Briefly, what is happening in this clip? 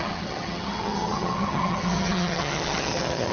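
Rotax Mini Max two-stroke kart engines buzzing as racing karts pass close by, their pitch dropping as each goes past.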